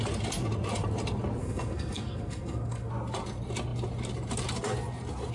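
Light, irregular metallic clicking and ticking from hands-on work on a dirt bike's rear wheel, chain and brake hardware, over a steady low hum. A few sharper clicks come near the end.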